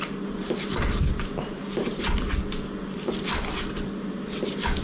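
A knife slicing raw chicken breast into pieces, knocking irregularly on a cutting board, the loudest knocks about a second in. A steady low hum runs underneath.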